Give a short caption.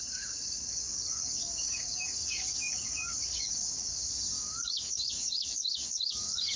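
Bulbul nestlings chirping rapidly as they beg in two bouts, over a steady high drone of insects.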